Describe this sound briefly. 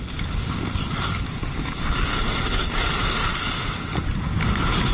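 Skis sliding and scraping over packed snow on a downhill run, with wind rumbling on the microphone; the swish swells and fades with the turns.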